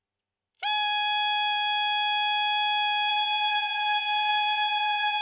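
Alto saxophone playing one long, steady high F, using the basic fingering of octave key, all three palm keys and the upper side key. The note starts cleanly about a second in and is held at a constant pitch and volume until it stops at the end.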